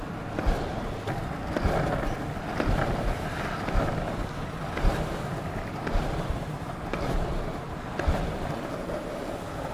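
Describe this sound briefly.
Longboard wheels rolling over pavement.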